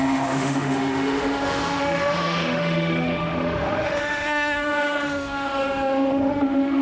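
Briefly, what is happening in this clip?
Endurance race cars at Le Mans going by at speed, several engine notes overlapping, their pitch rising and falling as the cars pass.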